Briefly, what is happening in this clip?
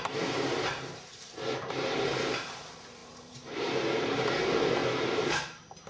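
Blower driving air through a blacksmith's forge fire: a steady rushing noise with a low hum.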